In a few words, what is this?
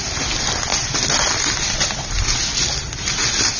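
leaf litter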